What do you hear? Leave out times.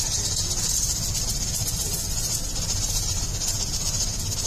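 A steady high-pitched hiss with a low hum underneath, unchanging throughout, with no distinct events.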